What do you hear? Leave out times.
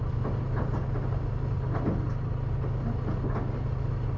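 Semi-truck's diesel engine idling steadily.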